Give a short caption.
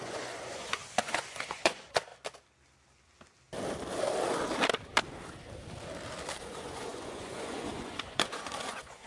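Skateboard wheels rolling on concrete, broken by repeated sharp cracks of tails popping and boards landing.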